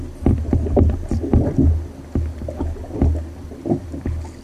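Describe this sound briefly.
Small waves slapping and knocking against the hull of a sit-on-top fishing kayak.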